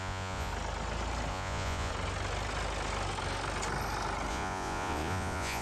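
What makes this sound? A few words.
tractor engine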